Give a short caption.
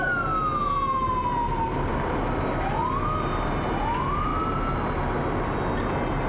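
Emergency vehicle siren.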